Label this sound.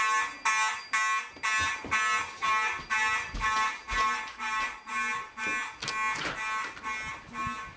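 fire alarm horn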